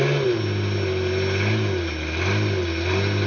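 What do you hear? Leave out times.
Ferrari F355's 3.5-litre V8 idling steadily.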